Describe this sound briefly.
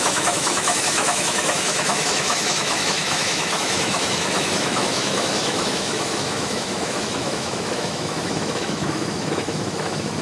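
Small steam rack locomotive passing close by.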